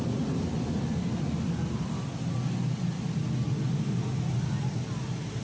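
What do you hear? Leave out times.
Steady low rumble of a moving amusement-ride vehicle, swelling and easing a few times, with indistinct voices mixed in.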